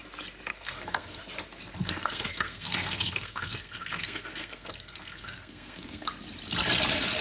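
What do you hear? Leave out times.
Wet sponge soaked in floor-cleaner solution squeezed again and again, liquid squelching and dripping out in uneven swells.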